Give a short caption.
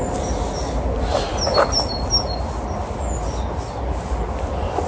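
Small birds chirping.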